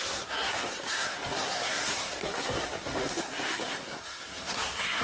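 MMA sparring in a gym: hard breathing, strikes landing and feet moving on the mat, coming in quick, irregular bursts.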